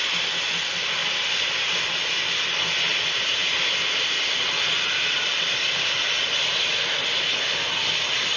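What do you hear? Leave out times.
Steam-hauled trains passing.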